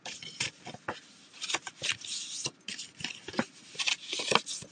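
A 6x6 sheet of patterned designer paper being folded along its score lines: an irregular run of short, crisp crinkles and rustles.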